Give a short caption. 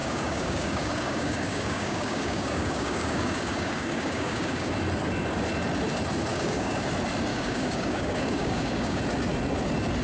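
Freight train of loaded tank cars and covered hoppers rolling past at speed: a steady, loud noise of steel wheels running on the rails, with a faint thin high tone running underneath.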